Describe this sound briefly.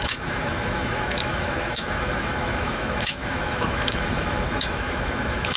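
Koenig Arius titanium flipper knife being flicked open and closed again and again.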